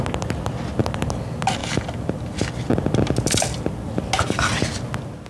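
Metal scoopula scraping and tapping on a plastic weighing dish as calcium chloride powder is scooped out: a run of small irregular clicks and scratchy scrapes.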